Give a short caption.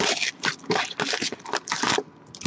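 Trading-card pack being torn open by hand, its thin cardboard box and foil wrapper crackling and tearing in quick, irregular bursts.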